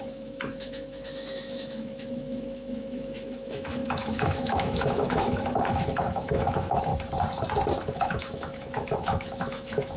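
Rat running in a 33 cm Trixie plastic running wheel: light, sparse ticking at first, then from about four seconds in a fast, uneven patter and clatter of its feet and the spinning plastic wheel.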